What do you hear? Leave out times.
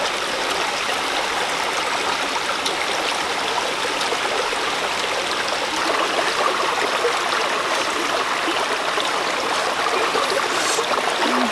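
Shallow stream running over rocks: a steady, even water rush.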